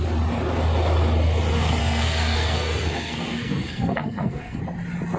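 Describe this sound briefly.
Motor traffic passing on the bridge.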